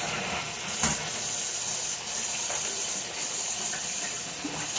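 Chicken pieces deep-frying in hot oil, a steady sizzle, with a light knock about a second in and another near the end.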